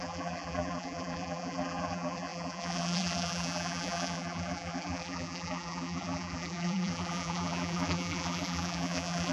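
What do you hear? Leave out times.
Komatsu hydraulic excavator's diesel engine running hard, steady and loud.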